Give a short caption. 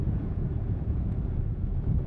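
Wind buffeting the microphone of a moving e-bike, a steady, loud low rumble throughout.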